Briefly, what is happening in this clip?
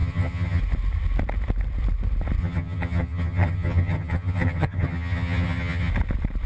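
2001 Subaru Impreza 2.5RS driven hard on dirt, heard from outside the car: heavy wind buffeting on the microphone, a constant clatter of dirt and stones striking the car, and the flat-four engine revving up and down.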